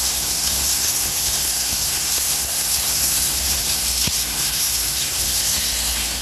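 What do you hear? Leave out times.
Pressure-washer jet hissing steadily as it blasts across wet concrete, stripping off the slippery algae film.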